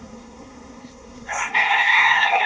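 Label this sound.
rooster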